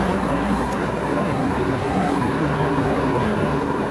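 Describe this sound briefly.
Steady engine and road noise of a fire truck on the move, heard from inside the cab, with a low engine hum throughout.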